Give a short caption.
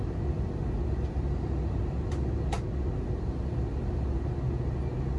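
Steady cabin noise inside an Airbus A320 on descent for landing: a low engine and airflow rumble with a faint steady hum.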